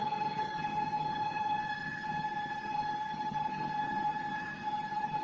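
Outdoor tornado warning siren sounding a steady wail at one pitch, its loudness slowly swelling and fading.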